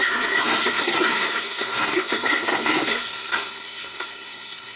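Chopped garlic sizzling in hot oil in a large metal pot as it is stirred. The sizzle is loud for about the first three seconds, then drops to a quieter hiss with a few light clicks.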